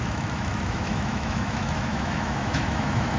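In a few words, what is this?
tamping machine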